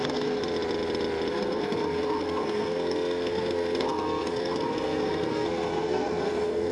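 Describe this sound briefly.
The petrol two-stroke engine of a 1/5-scale RC car running, its pitch rising and falling with the throttle.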